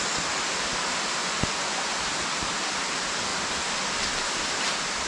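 Steady rushing of water from a rainforest stream or waterfall, an even hiss with no change.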